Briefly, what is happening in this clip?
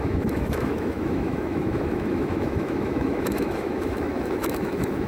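Steady engine and road noise of a moving vehicle, heard from inside it, with a few light clicks.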